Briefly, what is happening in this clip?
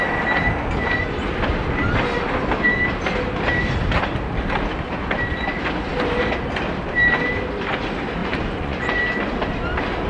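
Freight train of covered hoppers and boxcars rolling past, its wheels clicking over the rail joints in a steady clickety-clack.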